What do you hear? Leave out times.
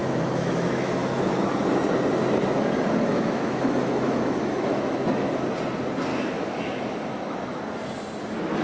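New York City subway train on the 7 line running, with steady motor tones over loud wheel and rail noise.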